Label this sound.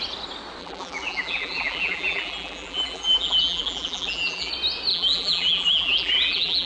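bird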